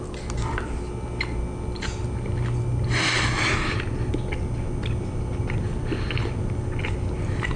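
A person biting into and chewing a slice of savory zucchini bread, with small crunchy clicks from the crust scattered throughout. About three seconds in, a breathy blow out through pursed lips, the loudest sound here.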